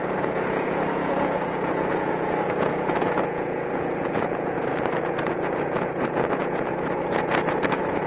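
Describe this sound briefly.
Go-kart engine running at racing speed, heard close up from on board the kart, its pitch drifting gently up and down with speed.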